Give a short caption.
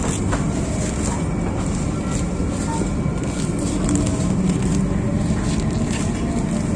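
Grass and weeds being pulled up by hand from a lawn: soft, irregular rustling and tearing of the stems over a steady outdoor background hiss.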